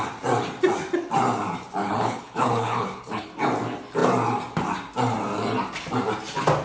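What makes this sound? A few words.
dog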